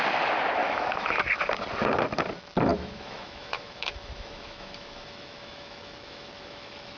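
Unsuppressed Nagant M1895 gas-seal revolver firing: three sharp, loud reports, the first at the start with a long echoing tail and two more about one and a half and two and a half seconds in. A couple of faint clicks follow about a second later.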